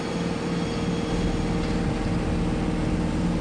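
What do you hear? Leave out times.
Steady low hum and drone of a railway station at night, from standing trains and rail equipment.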